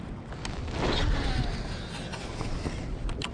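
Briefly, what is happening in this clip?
Wind buffeting the microphone.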